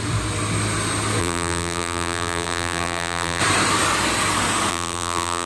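Road traffic passing close by: a heavy truck's engine and tyre noise swelling gradually louder, with a thin steady high whine throughout.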